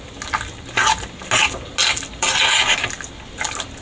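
A metal utensil scraping and clinking against a glass mixing bowl as a moist potato-and-tuna filling is stirred, in short irregular strokes with a longer scrape about two and a half seconds in.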